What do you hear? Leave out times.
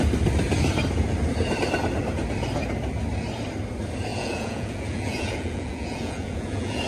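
Double-stack intermodal freight train passing close by at speed: a steady rumble of steel wheels on the rails.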